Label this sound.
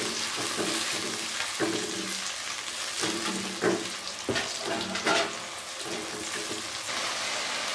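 frying food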